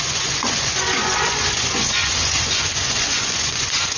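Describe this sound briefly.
Sliced onions sizzling in hot ghee as they are lightly browned, with a metal spoon stirring them and now and then scraping and knocking against the aluminium pot.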